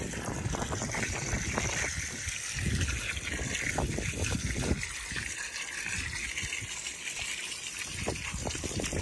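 Water spraying from a hose spray wand against a dirt bank: a steady hiss of spray with water trickling down.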